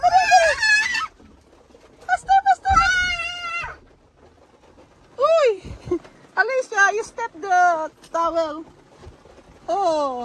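A toddler's high-pitched, wavering squeals and cries in about five short bursts with pauses between them; the last one slides downward in pitch.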